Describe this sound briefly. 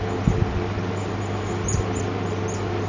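A lock pick working the pins of a Yale five-pin padlock under a tension wrench: a string of faint, quick, high metallic ticks and scrapes.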